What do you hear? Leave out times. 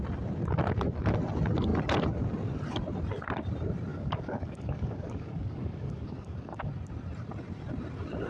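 Wind rushing and buffeting over the microphone of a moving Yamaha motor scooter, with the scooter running underneath.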